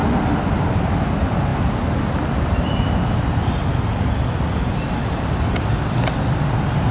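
Steady outdoor background noise, a low rumble and hiss, with a few faint clicks about five and a half to six and a half seconds in.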